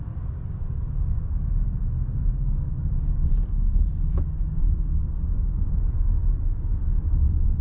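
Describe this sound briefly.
Cabin of a 2023 Volkswagen ID. Buzz Cargo electric van driving slowly on a city road.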